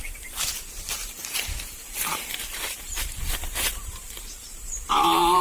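Scattered light knocks and rustles as a person climbs into a rope-slung wooden swing chair, over a low rumble. A brief wavering vocal sound comes near the end.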